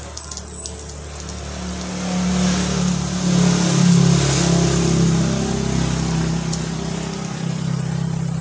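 A motor vehicle's engine running nearby, a steady low hum that grows louder about two seconds in, peaks near the middle and slowly fades. One sharp click comes near the end.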